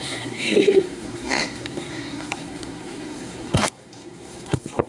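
A dog giving a short, rapid grunting growl as it tussles with an iPod, then a few sharp knocks and clicks on a tile floor near the end. A steady low hum stops about four seconds in.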